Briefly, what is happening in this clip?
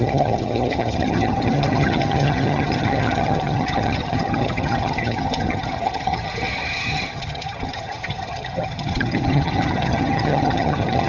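Scuba regulator breathing and exhaled bubbles heard underwater through a camera housing: a steady bubbling rush.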